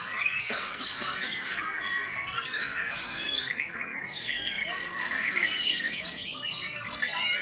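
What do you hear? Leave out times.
Many caged white-rumped shamas singing against each other at once: a dense, unbroken tangle of quick whistled and chattering phrases.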